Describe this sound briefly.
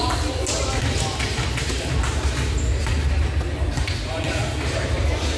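Gymnasium volleyball play: volleyballs struck and bouncing on the hardwood floor in frequent sharp smacks, with players' voices calling out and talking, short high squeaks, and a steady low rumble of the large hall.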